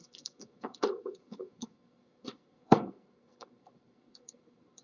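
Books being handled on a table: soft paper rustles and small clicks, with one sharp knock about three seconds in.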